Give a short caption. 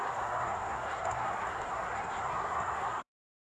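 Steady outdoor evening ambience.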